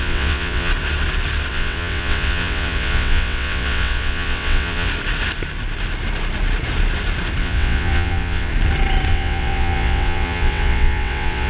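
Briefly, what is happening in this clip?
Go-kart engine running at racing speed, picked up by an onboard camera, its pitch rising and falling with the throttle through the corners over a steady rushing noise.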